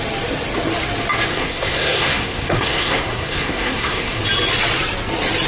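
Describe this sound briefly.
Chopped vegetables (cauliflower, carrot, French beans, potato) sizzling with spices in hot oil over a high flame. They are stirred and scraped around the pan, with a few sharp clicks of the spatula against the pan.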